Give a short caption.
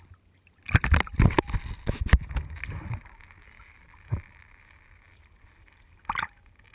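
Lake water splashing and sloshing against a handheld camera held at the water's surface, in irregular bursts.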